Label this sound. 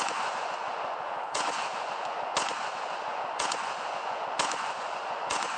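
rifle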